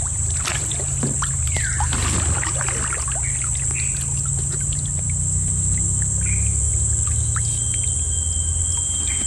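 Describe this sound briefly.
Tropical riverside ambience.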